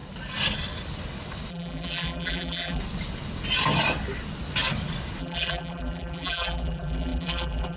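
A series of short scraping strokes at uneven intervals, roughly one a second, with the loudest, fullest one about four seconds in.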